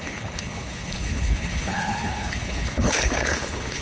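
A kitten mewing once, a short faint call about two seconds in, followed about a second later by a brief burst of rustling noise.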